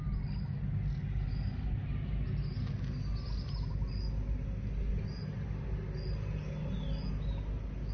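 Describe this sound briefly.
Outdoor insect and bird ambience: a steady high-pitched insect drone.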